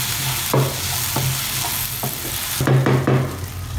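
Kovakka (ivy gourd) slices sizzling loudly in a hot nonstick pan with a little water just added, stirred with a wooden spatula. The sizzle is broken by a few sharp knocks of the spatula and the glass lid against the pan, and dies down about three seconds in.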